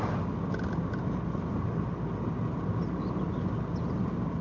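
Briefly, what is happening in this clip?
Steady road and engine noise of a car driving along, heard from inside the cabin.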